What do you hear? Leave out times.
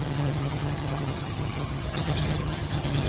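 1974 Honda TL125 trials motorcycle's single-cylinder four-stroke engine running at low speed while ridden slowly in tight turns, a steady chugging with small changes of throttle.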